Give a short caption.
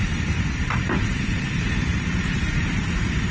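Steady workshop background noise, a low rumble with a hiss.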